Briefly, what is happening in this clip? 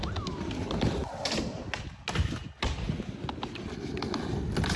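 Skateboard wheels rolling on a skatepark surface, a continuous rumble, with many sharp clacks and thuds from the board popping, hitting the rail and ledge, and landing.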